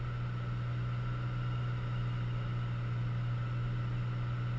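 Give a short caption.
Cessna U-206G Stationair's Continental flat-six engine and propeller droning steadily, heard from inside the cockpit on the landing approach.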